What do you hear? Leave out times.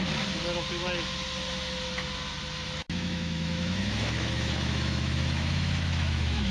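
Rock-crawling Jeep's engine revving in bursts under load as it climbs a steep rock ledge, easing back between pushes, with a steady whine running underneath.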